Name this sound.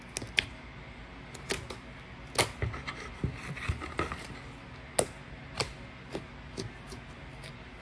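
clicks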